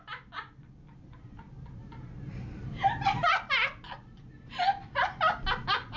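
People laughing in three bouts of quick, rhythmic bursts: one right at the start, one about two and a half seconds in, and a longer one from about four and a half seconds in.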